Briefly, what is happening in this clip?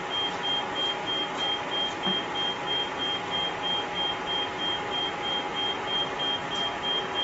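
Oscilloscope beeping.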